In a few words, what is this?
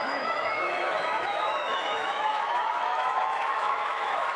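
crowd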